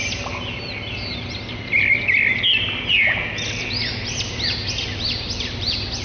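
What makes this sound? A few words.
bird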